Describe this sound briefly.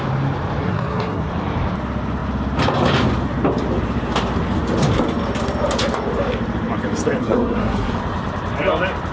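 Polaris UTV engine running as the vehicle is driven onto an aluminium trailer.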